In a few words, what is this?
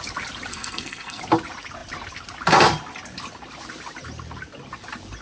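water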